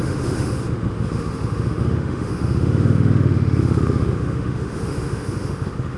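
Kawasaki VN800 Drifter's V-twin engine running at low revs with a pulsing rumble, a little louder for a second or two around two and a half to three and a half seconds in as the bike creeps along in queuing traffic.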